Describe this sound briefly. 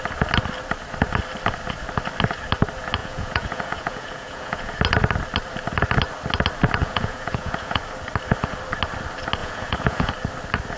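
Bicycle rolling over a bumpy dirt forest track.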